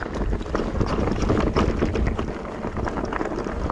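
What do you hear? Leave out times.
E-mountain bike riding a rough trail: a continuous crunching rush of tyres on loose ground, with many small knocks and rattles from the bike, and wind on the microphone.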